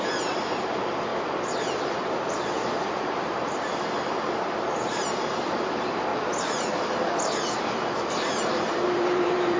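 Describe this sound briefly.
Smooth-coated otters chirping.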